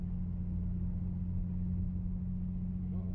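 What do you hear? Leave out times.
Chrysler CM Valiant with its replacement engine, driving along, heard from inside the cabin: a steady engine drone under road noise.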